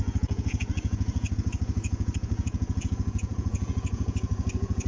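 A small engine running steadily with a fast, even pulse. Over it come light clicks, about three a second, of a young goat's hooves trotting on asphalt.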